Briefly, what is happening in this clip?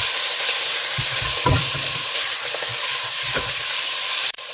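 Chicken pieces sizzling in hot oil in a pan as they brown, a steady frying hiss with a few light knocks of stirring scattered through it.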